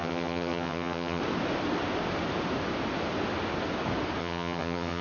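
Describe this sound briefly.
Steady rushing of moving water that slowly swells and eases.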